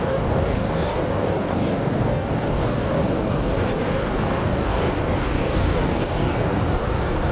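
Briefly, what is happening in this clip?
Go-kart's small petrol engine running at speed, its note rising and falling with the throttle through the corners.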